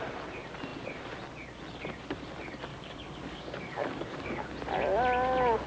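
Birds chirping, then near the end a dog gives one whine lasting about a second.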